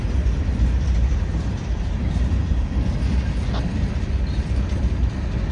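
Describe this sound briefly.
Freight cars of a passing CSX manifest train rolling by on the rails: a steady low rumble with wheel clatter, slowly growing quieter.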